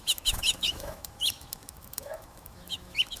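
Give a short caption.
Many small songbirds chirping: a dense stream of short, high chirps that comes in busy bouts and thins out for moments between.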